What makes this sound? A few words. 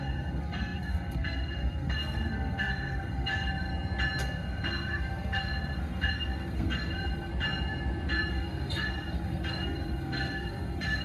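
locomotive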